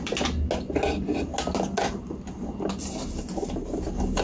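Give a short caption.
Irregular clicks and light knocks of a plastic coffee maker's housing and a switch wire connector being handled while the wire is worked back onto its terminal, over a faint steady hum.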